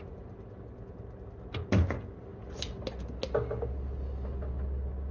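Desoldering work on a circuit board: light rapid tool clicks and taps, a loud sharp snap about one and a half seconds in, a few more clicks, then a low steady hum starting around three and a half seconds in.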